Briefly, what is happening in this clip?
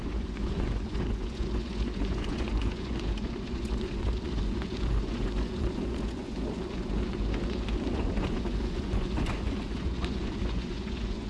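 Mountain bike riding on a gravel road: a steady rumble of wind buffeting the microphone and tyres rolling over gravel, with scattered small clicks and rattles from the bike.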